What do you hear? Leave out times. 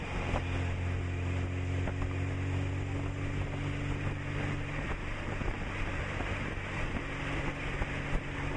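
Lada 2107's four-cylinder engine heard right at the tailpipe of its 50 mm sport exhaust with stainless tip while the car drives, with wind rushing over the microphone.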